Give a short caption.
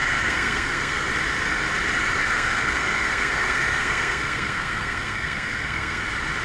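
Steady drone of a small jump plane's engine and propeller with airflow noise, heard from inside the cabin in flight.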